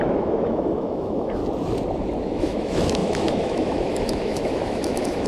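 River water flowing steadily, a low even rush, with a few faint light clicks in the second half.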